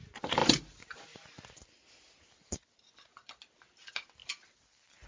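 Handling noise from the recording camera being grabbed and picked up: a loud rustle and bump about half a second in, then a sharp click and scattered small knocks and taps as it is held and moved.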